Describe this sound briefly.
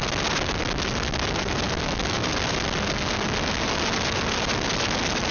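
Sport motorcycle engine ridden at speed on a track, heard through heavy wind buffeting on the microphone; the engine's pitch climbs slowly several times under the steady wind.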